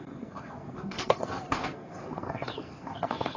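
Tailor's scissors and cloth being handled on a cutting table, with soft rustling and a couple of sharp clicks about one to one and a half seconds in, as the blades start cutting the blouse fabric.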